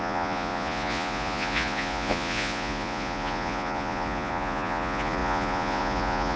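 Chainsaw idling steadily after a cut, with a light knock about two seconds in.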